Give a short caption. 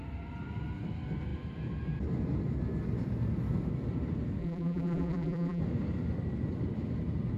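Electric commuter train pulling away.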